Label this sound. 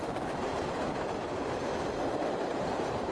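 subway train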